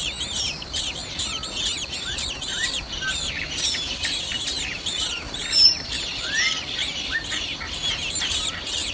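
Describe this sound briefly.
Common blackbird nestlings begging.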